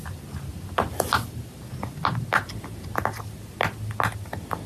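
Round rainbow silicone pop-it fidget toy being pressed bubble by bubble with a finger, giving about ten short, irregularly spaced pops.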